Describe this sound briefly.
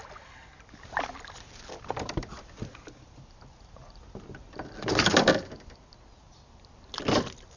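A small largemouth bass being reeled in and landed at a kayak: scattered knocks and clicks of handling on the hull.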